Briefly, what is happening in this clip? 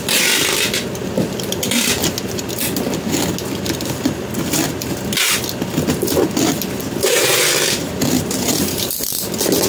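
Packing tape being cut and pulled off a cardboard parcel box, with several separate rasping rips.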